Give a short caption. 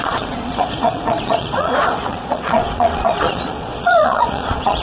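Chickens clucking.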